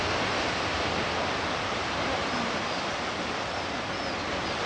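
Steady rushing noise of sea surf breaking along the base of a rocky cliff, with a few faint high chirps about midway.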